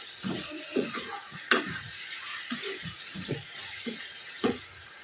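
Spinach and brinjal with spices sizzling gently in a non-stick pan on a low-to-medium flame while a wooden spatula stirs them, scraping through the vegetables with a few sharp knocks against the pan.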